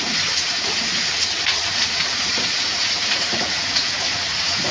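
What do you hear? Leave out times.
Oil sizzling steadily in a kadai as boiled jackfruit and potato pieces fry with onions, with a few sharp clicks of metal against the pan.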